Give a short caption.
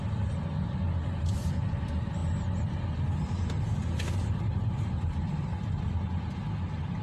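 Steady low vehicle rumble heard from inside a car cabin, with faint steady tones above it and scattered faint clicks.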